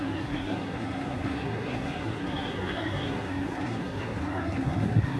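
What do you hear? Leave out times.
A steady mechanical hum with a constant low rumble, and a few faint clicks from hand tools and plastic parts being handled.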